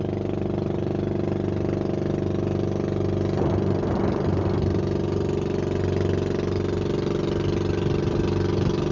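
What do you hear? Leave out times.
Small boat's motor running steadily at cruising speed, an even drone without change of pitch, over the rush of water along the hull.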